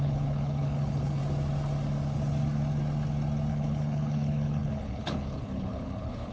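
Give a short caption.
Heavy diesel truck engines running steadily.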